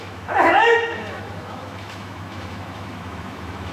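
A kendo practitioner's kiai: one loud, high-pitched shout lasting about half a second, about half a second in, over a steady low hum.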